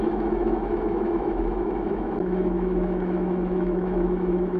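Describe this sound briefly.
Fast mountain-bike ride heard through a bike-mounted camera: a steady, muffled rumble of wind and tyres on asphalt.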